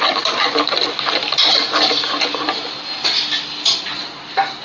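Balloon whisk stirring pastry cream in a saucepan: quick ticking and scraping of the wires against the pan, thinning out after about three seconds, with a few sharper taps.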